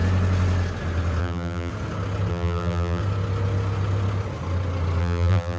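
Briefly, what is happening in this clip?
Farm tractor's diesel engine running steadily under way, heard from the driver's seat.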